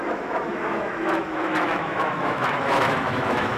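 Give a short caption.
McDonnell Douglas F-15 Eagle's twin Pratt & Whitney F100 turbofans at full afterburner on takeoff and climb-out: a loud, steady jet rumble.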